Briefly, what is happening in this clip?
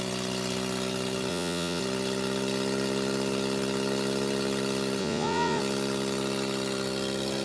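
Mahindra 575 DI tractors' four-cylinder diesel engines running hard at full throttle, chained together and pulling against each other.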